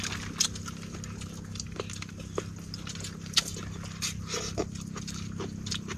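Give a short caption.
People eating with their hands: chewing, lip smacks and small scattered clicks, over a steady low background rumble.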